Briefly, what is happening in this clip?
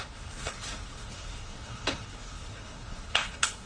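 Plastic grille and bumper trim pieces clicking and knocking as they are handled and their clips are snapped back into place: a dozen or more sharp, irregular clicks.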